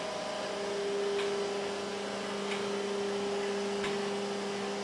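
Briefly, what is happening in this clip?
Schaefer Technologies LF-10 semi-automatic capsule liquid filler running a liquid backfill: a steady electric hum from its positive displacement pump and turntable drive, with faint regular ticks.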